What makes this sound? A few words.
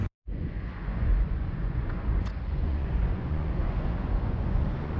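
vehicle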